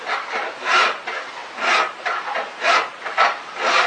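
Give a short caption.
Hand file rasping across the cutters of a worn chainsaw chain, sharpening it.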